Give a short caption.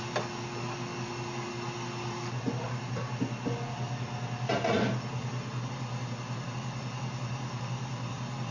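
A plastic scraper and gloved hands working rice flour in a stainless steel tray: scraping.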